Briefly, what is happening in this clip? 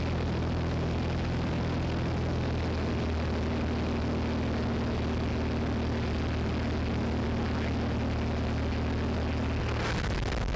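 Small single-engine propeller plane droning loud and distorted inside the cabin, with a steady engine tone.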